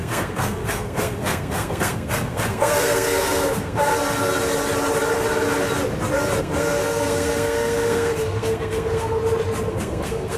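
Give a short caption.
Sound system of a model New York Central J-1e Hudson steam locomotive.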